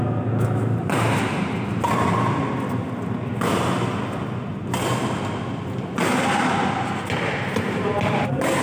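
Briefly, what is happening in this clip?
Badminton rally.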